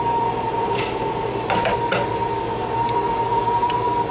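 A few light knocks and taps of hands and food being handled on a plastic cutting board, clustered about two seconds in, over a steady high-pitched background hum.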